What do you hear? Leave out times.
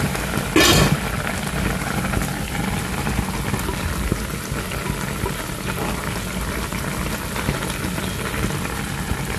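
Prawn, fish and brinjal curry bubbling and sizzling steadily in a kadai.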